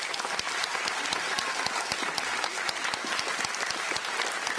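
A hall full of schoolchildren and adults applauding steadily, many hands clapping at once.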